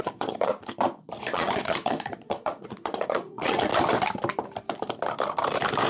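Speed Stacks plastic sport-stacking cups clattering on a StackMat in a fast, dense run of clicks and clacks as they are stacked up and brought down during a timed cycle. The clatter starts suddenly and stops just before the end.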